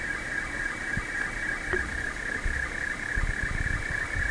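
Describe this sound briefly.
Slow-scan television (SSTV) picture signal received on the 20 m amateur band at 14.230 MHz, upper sideband: a continuous band of fast-shifting high tones with faint regular ticks just below it, over radio hiss, as an image is being transmitted line by line.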